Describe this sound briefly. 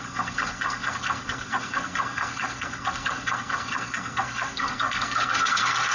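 Miniature diesel switcher sound from a LokSound decoder played through a tiny speaker.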